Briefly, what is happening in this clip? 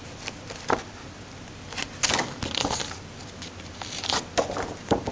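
Pages of a paper booklet being handled and turned, with scattered short rustles and crinkles over a steady background hiss.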